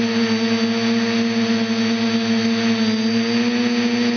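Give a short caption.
Radio-controlled quadcopter's motors and propellers buzzing loudly, heard from the camera mounted on its frame.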